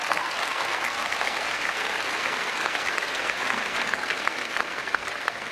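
Large audience applauding, a dense steady clapping that swells in at the start and thins out near the end.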